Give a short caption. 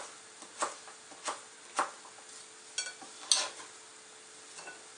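Chef's knife slicing a cucumber into thin sticks on a plastic cutting board.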